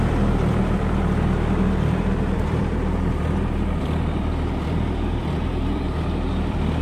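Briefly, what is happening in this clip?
New Holland BC5060 small square baler running as it bales straw, its feeder and plunger mechanism clattering continuously, driven off the tractor's PTO shaft.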